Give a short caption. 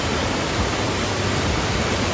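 Clear mountain stream rushing and splashing over rocks in a small cascade, a steady, even rush of water.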